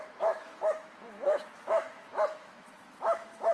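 Dog barking over and over, about nine barks at roughly two a second with a couple of short pauses, each bark dipping slightly in pitch.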